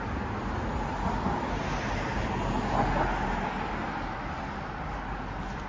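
Road traffic: a car passing on the road alongside, swelling about two to three seconds in and fading away, over a steady low rumble of wind on the microphone.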